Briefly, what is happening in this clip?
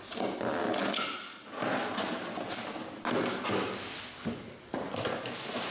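Cardboard parcel box being cut open along its glued side with a box cutter: scraping and scratching of the blade through the cardboard, broken by several sharp knocks and clicks.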